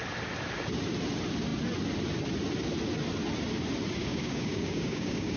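Water of a shallow, fast stream rushing over rocks: a steady noise that turns louder and deeper about half a second in.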